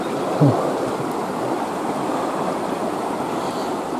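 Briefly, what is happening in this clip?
Shallow mountain creek running over rocks, a steady rush of water.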